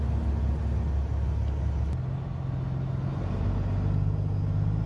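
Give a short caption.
Straight-piped Caterpillar diesel of a Peterbilt semi running as the truck pulls forward.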